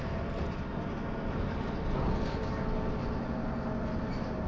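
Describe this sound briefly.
Leyland Lynx single-deck bus running along the road, its engine a steady hum with road noise, heard from inside the saloon.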